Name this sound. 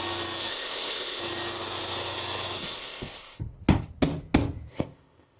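circular saw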